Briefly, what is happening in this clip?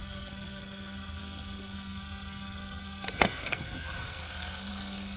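Scale RC Volvo excavator whining steadily as it works its arm.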